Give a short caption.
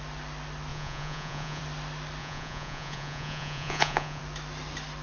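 A steady low electrical hum runs under a handful of small, sharp clicks and taps as metal tweezers and small card parts are handled and set down on a cutting mat.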